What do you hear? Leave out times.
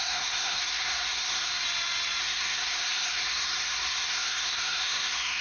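Power saw cutting into a tree trunk.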